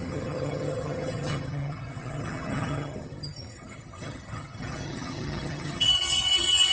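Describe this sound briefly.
ACE 14XW pick-and-carry crane's diesel engine running steadily while the boom is held and adjusted.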